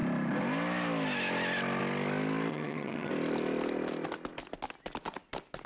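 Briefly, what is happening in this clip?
Motorcycle engine revving.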